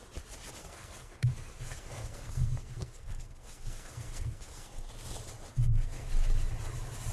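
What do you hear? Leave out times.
Hands working a freshly turned, stitched fabric piece: soft fabric handling with irregular low thumps.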